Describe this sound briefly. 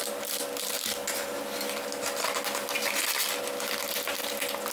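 Cardboard box and clear plastic bags being handled and unpacked: irregular crinkling, rustling and small clicks, over a steady low hum.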